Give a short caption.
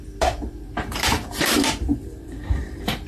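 Drinking water from a large plastic bottle: a series of short gulping and swallowing sounds at uneven intervals.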